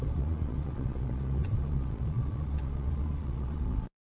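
A car driving, heard from inside the cabin: a steady low rumble of road and engine noise, with two faint ticks about a second apart.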